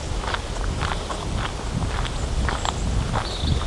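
Footsteps walking on an asphalt road, about two steps a second, over a low rumble. A high, steady trill comes in near the end.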